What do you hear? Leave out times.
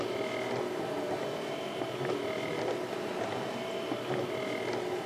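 A small electric fan running and blowing small beads, which patter and rattle.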